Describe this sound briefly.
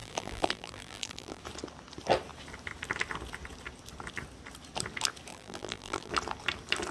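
A dog eating from a bowl close to the microphone: irregular crunching and chewing of dry kibble mixed with soft sweet potato, paprika and beef, with short gaps between mouthfuls.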